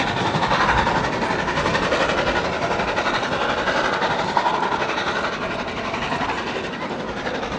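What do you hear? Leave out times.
Harzer Schmalspurbahnen narrow-gauge steam train pulling away, its coaches rattling and clacking over the rails.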